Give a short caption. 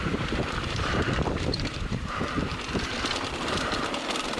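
Wind buffeting the microphone over the continuous rumble and rattle of a mountain bike running down a dirt singletrack, with irregular knocks as the wheels hit bumps.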